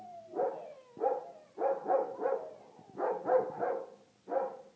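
Samoyed puppy yapping in short, high barks, about nine of them, several in quick runs of three, after a brief whine near the start.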